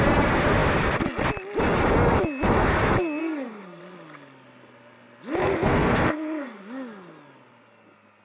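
ZMR250 racing quadcopter's brushless motors and propellers, heard through its onboard camera. A loud rush of flight breaks up about a second in as the quad crashes into the ground. The motors cut and spin down with a falling whine. About five seconds in they rev briefly once more, then wind down again to a faint hum.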